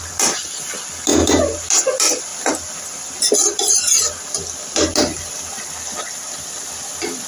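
Metal spatula scraping and knocking against a metal kadai as shredded cabbage and potatoes are stirred, in irregular strokes for about six seconds, then one faint knock near the end.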